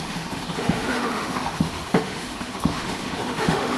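A steel ladle stirring thick, wet curry in a metal pot: sloppy liquid sounds, with several light knocks and scrapes of the ladle against the pot.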